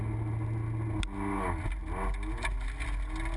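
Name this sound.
car engine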